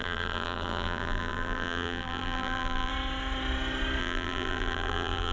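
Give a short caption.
Avant Aurora 90 nitro RC helicopter in flight.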